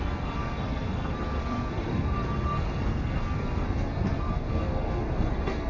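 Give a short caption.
Steady rumble of a New York subway train, with a thin high tone coming and going over it.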